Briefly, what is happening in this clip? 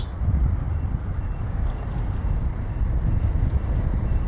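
Steady wind and engine rumble of a small motorcycle riding in highway traffic.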